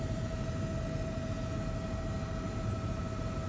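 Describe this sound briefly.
Helicopter in steady flight heard from inside the cabin: a constant low rumble of engine and rotor with a steady whine above it.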